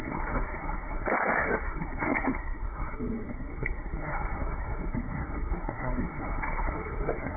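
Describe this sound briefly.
Rubber wellington boots sloshing and splashing through a shallow puddle in slow, repeated steps, the sound slowed and lowered in pitch by slow-motion playback.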